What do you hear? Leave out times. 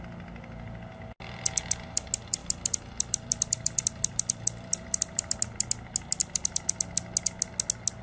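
Male Anna's hummingbird singing.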